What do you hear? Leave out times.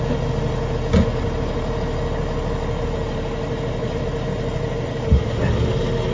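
Peterbilt garbage truck's diesel engine idling with a steady whine over it, broken by sharp bangs and clanks as a garbage cart is tipped into the hopper at the side lifter.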